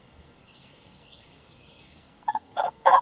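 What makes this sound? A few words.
turkey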